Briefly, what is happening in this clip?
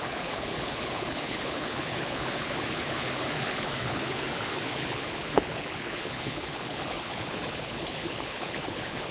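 Mountain creek running steadily over rocks, a constant rush of water.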